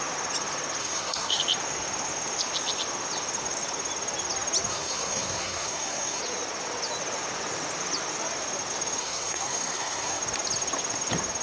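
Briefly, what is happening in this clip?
Steady, high-pitched insect trill.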